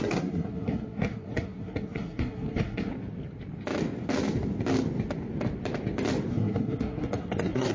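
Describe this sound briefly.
Daylight fireworks: aerial shells bursting with sharp bangs.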